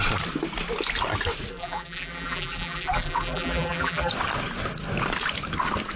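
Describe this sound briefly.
Water sloshing and splashing, with trickling and dripping, as a caught fish is held and handled in the river water.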